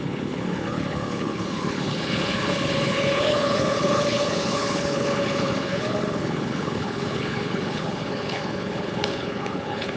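DJI Ryze Tello mini quadcopter's propellers whining as it flies low past: a high buzzing tone that swells to its loudest in the middle and fades away in the second half, over a steady rush of wind.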